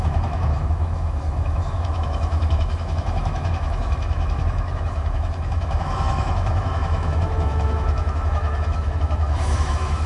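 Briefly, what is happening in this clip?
Deep, steady rumble from the Mirage volcano attraction's show sound, running between fireball eruptions.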